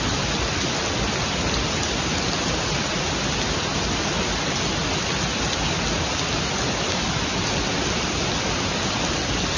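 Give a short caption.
Steady rain falling on a pond and surrounding foliage, with now and then a sharper tick of a single drop landing close by.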